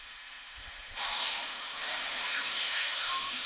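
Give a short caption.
Electric power tool working a metal siding panel.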